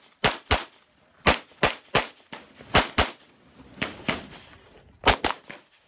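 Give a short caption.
Glock 34 9mm pistol fired rapidly through a competition stage.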